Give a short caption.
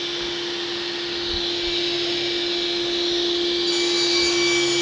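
SCM SC 1 Genius sliding table saw running with its blade spinning, a steady hum and hiss, as a panel on the sliding carriage is fed through to be cut.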